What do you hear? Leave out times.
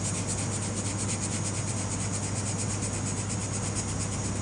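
Colored pencil rubbing across paper in rapid, even back-and-forth shading strokes, a steady dry scratching.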